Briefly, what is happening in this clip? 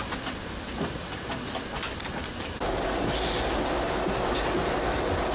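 Amtrak Coast Starlight passenger car heard from inside while under way: a steady rumble of the wheels on the rails with a few sharp clicks over the rail joints.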